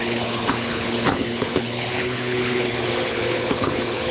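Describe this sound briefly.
Bissell Helix Turbo vacuum running with its crevice tool on a shag rug: a steady motor hum and high whine.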